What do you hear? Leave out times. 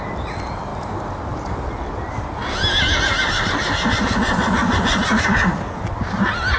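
A horse whinnying.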